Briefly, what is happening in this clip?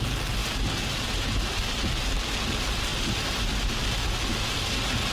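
Heavy rain falling steadily during a thunderstorm, with a low rumble underneath.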